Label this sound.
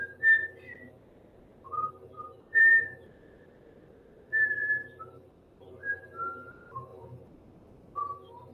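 whistling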